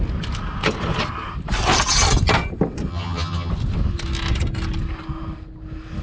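Handling noise as a redfish is held on a fibreglass boat deck with a lip-grip tool and a measuring tape laid alongside it: clicks and rattles, a longer scraping rush about two seconds in, then a faint steady hum from about four seconds in, over low wind rumble on the microphone.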